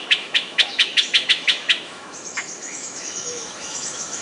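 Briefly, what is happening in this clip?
Streak-eared bulbul calling.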